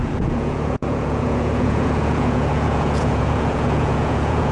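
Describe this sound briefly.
Rheem air-conditioner condenser running with a steady hum from its outdoor fan; the compressor is muffled by a sound blanket.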